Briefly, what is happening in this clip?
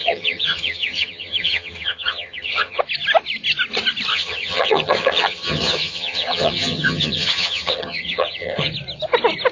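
Grey francolins with their chicks: a continuous, rapid high-pitched peeping from the chicks, with scattered lower clucking calls from the adult birds.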